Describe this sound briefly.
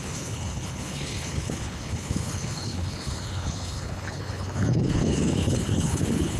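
Road and engine noise of a moving vehicle with wind buffeting the microphone.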